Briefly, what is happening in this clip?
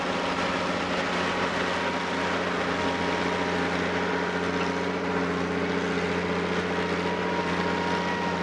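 Massey Ferguson 1200 articulated tractor's six-cylinder diesel engine running steadily under load as it pulls a chisel plough.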